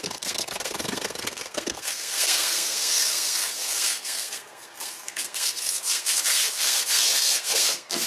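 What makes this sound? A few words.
insulation sheet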